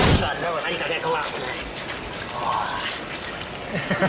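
Water splashing and trickling, beginning with one loud splash, with faint voices underneath.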